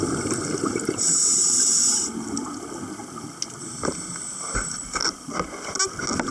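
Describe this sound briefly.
Scuba regulator breathing underwater.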